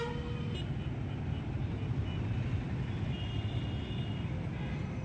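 Busy road traffic: passing motorbike and bus engines make a steady low rumble, with a short vehicle horn falling in pitch right at the start.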